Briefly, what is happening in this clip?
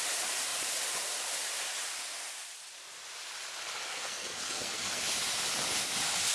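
Steady rushing hiss of a snowboard sliding over snow, mixed with wind, swelling and fading.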